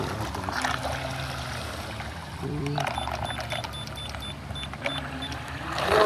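Electric RC catamaran running flat out on an 8S battery, its motor and propeller spray a faint steady hum that fades as the boat speeds away across the water.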